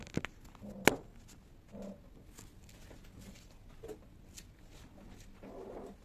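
Two long-haired cats mating on a tiled floor: soft scuffling and small clicks of bodies and claws on tile, with a sharp knock about a second in. Low drawn-out calls follow about two seconds in and again near the end.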